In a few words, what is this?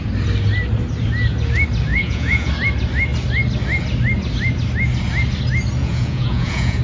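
bird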